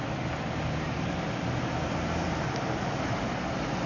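Pickup truck driving up, a steady engine and tyre sound.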